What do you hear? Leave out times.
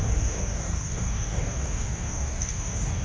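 Steady high-pitched insect chorus, as from crickets, over a continuous low background rumble of the outdoors.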